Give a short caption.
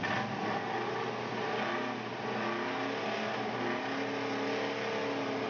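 Drag cars' V8 engines running at the starting line, revved up and down over and over.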